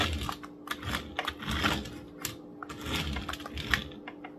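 Battery-powered toy RC mini truck's small electric motor and plastic gears whirring and clattering in short spurts, several times, as it is driven back and forth on a tabletop.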